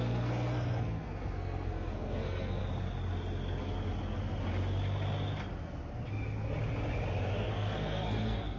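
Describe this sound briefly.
A ship's engine drones loudly and steadily under rushing wind and sea noise. A whistling tone rises and falls several times.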